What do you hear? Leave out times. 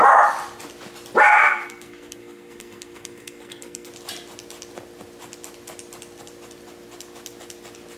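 A dog barking.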